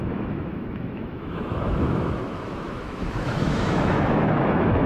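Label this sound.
ocean waves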